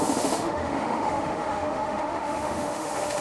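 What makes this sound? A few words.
machine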